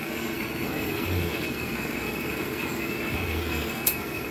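Steady background hum, with one sharp click about four seconds in.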